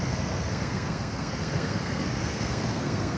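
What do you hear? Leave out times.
Rough ocean surf breaking heavily on rocks, with a steady rush and wash of water and wind on the microphone.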